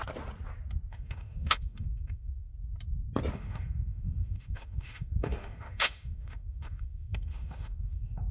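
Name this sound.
rifle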